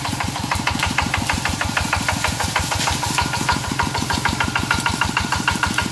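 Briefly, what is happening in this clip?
Kubota RT120 walking tractor's single-cylinder diesel engine running steadily, with a rapid, even beat of firing pulses as the tractor is driven along on its steel cage wheels.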